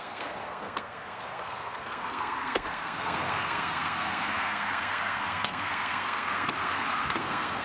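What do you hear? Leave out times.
Clicks and latch sounds from a 2005 GMC Canyon's doors as a rear door is opened.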